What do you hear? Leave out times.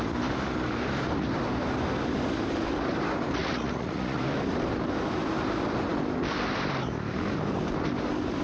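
Motocross dirt bike engine revving hard and easing off again and again as it runs around a dirt track, heard from an onboard camera.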